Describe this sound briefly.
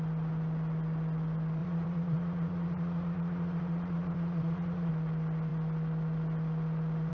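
Diesel multiple unit's engine idling while standing at the platform: a steady low hum at one unchanging pitch.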